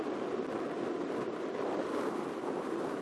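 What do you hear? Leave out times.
Cruise boat underway in a rough sea: a steady engine drone mixed with rushing water and wind.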